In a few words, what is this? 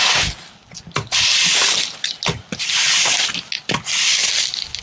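broom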